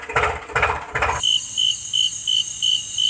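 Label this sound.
tractor engine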